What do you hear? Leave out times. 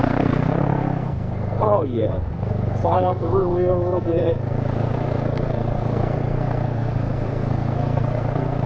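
Kawasaki Versys 650's parallel-twin engine running steadily at cruising speed while riding over loose gravel, with the engine note dipping briefly a few times.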